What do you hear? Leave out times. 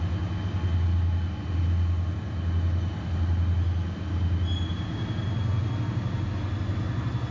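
Diesel freight locomotive running as it approaches at the head of a train: a steady low engine sound under a high whine.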